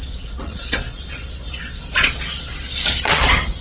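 Paper sheets being handled on a desk: a few faint ticks and rustles, with one louder thump about three seconds in.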